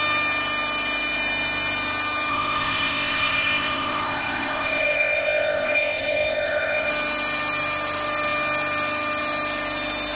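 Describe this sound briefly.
ATC CNC wood router's spindle running with a steady high whine as its bit cuts into a wooden door panel.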